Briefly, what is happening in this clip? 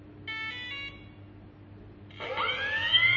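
2M2 Magic Tank key cutting machine's spindle motor spinning up.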